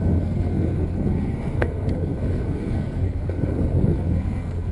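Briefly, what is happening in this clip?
Yamaha 70 hp outboard motor running steadily at trolling speed, about 1,200 RPM, a constant low hum, with wind buffeting the microphone and the wash of choppy water swelling and fading.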